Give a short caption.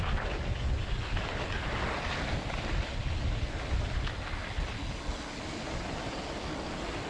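Wind buffeting the microphone of a camera on a moving mountain bike, over the steady rumble and rattle of knobbly tyres rolling on a dirt trail. The noise swells and eases with the riding speed.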